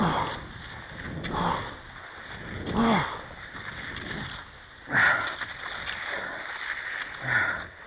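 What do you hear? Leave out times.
Cross-country skiing.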